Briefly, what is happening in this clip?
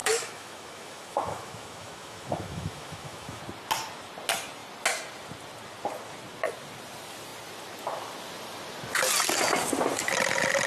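Sharp wooden knocks and taps as bamboo tubes are fitted into holes in a log.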